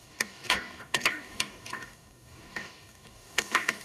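Sharp, irregular clicks and snaps, about ten over a few seconds, some in quick clusters, while a small fire of split kindling on cardboard is being lit.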